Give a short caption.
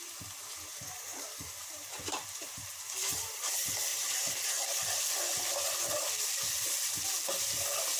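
Chopped onions sizzling as they fry in hot oil in a steel kadai, with short scrapes and clinks of stirring through the sizzle.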